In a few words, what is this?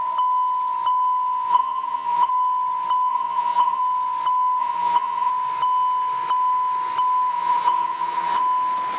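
crossing bell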